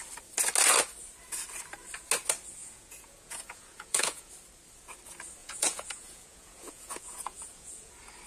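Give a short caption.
Plastic audio cassette cases clicking and clattering as they are picked up off a stack, handled and set down on a hard surface. The clicks come irregularly, a few at a time, with a few short clattering bursts.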